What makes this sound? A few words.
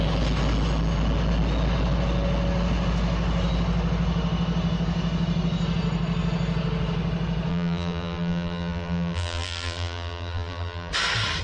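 diesel locomotive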